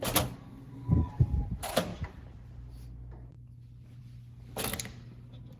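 Heavy stairwell fire doors with push-bar latches: sharp latch clacks and low thuds as a door opens and swings shut, with a brief creak about a second in. A low steady hum runs between the clacks.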